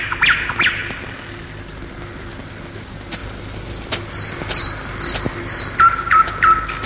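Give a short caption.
Birds calling in a series of short phrases, each a quick run of repeated notes or a brief trill.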